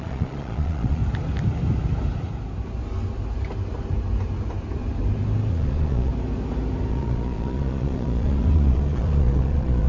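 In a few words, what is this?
van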